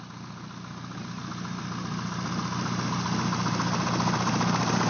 Sports airplane starting and landing
Kirchheim, Germany, 19 March 2014